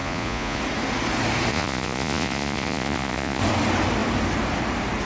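Street traffic: a motor vehicle passing close by, its noise swelling to a peak about halfway through and then easing off.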